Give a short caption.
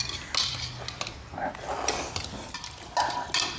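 Noodle soup being eaten: chopsticks and spoons clicking and clinking against bowls.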